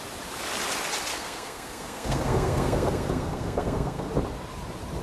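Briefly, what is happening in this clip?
A steady rain-like hiss.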